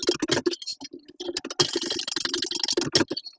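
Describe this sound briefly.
TechSew 2750 Pro walking-foot industrial sewing machine top-stitching a folded leather tab: a rapid clatter of needle strokes in two runs.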